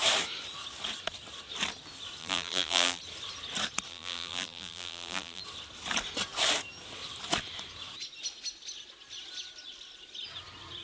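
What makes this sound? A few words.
bread dough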